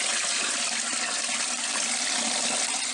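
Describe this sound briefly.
Water poured from a bucket into a plastic barrel, splashing over a submerged rusty tool and steel anode ring as the electrolysis tank is filled.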